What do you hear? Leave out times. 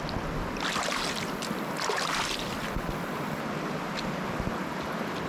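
Steady rush of a shallow river.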